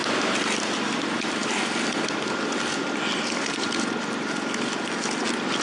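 Scattered light crackles of a paper wrapper handled by a young macaque, with dry leaf litter rustling, over a steady outdoor hiss.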